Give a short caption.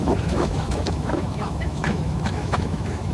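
A police dog moving about on pavement, heard faintly as scattered light clicks over a steady low rumble.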